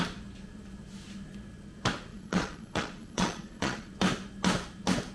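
Rubber mallet tapping the bearing cover plate of a Boston worm gearbox to turn it loose. One blow, then after a pause a steady run of sharp taps, a bit over two a second.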